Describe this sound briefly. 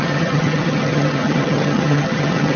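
A steady mechanical hum runs throughout.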